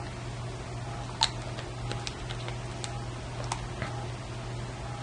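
Light clicks and taps of small metal rebuildable-atomizer parts being handled and set down on a table: one sharp click about one and a half seconds in, then several fainter ones.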